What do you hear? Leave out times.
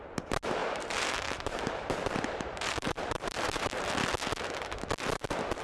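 A compound of six linked firework batteries firing after remote ignition.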